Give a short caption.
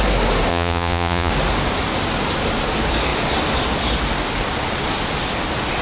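Steady, even hiss of a wet city street after rain.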